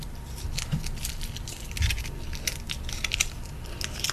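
Foil wrapper of a chocolate ladybug crinkling and tearing as it is peeled off by hand, a run of small crackles with a louder crackle near the end.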